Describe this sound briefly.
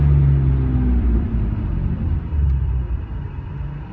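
BMW E46 M3's straight-six running through a Supersprint full header-to-muffler exhaust with a CSL airbox.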